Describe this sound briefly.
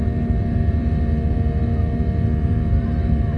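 Airliner engines and airflow heard inside the cabin during the climb after takeoff: a steady loud drone with several steady whining tones held above it.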